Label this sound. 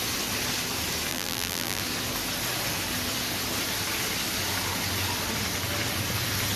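frying oil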